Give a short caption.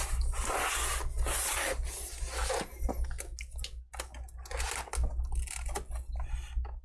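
A metal prying tool working along an HP laptop's plastic screen bezel, separating it from the screen: irregular clicks and scraping.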